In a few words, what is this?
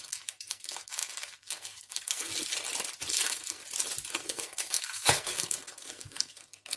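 foil wrapper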